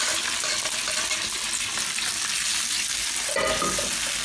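Chicken broth sizzling in a hot wok over sautéed garlic, stirred and scraped with a spatula, with one sharp knock about three and a half seconds in.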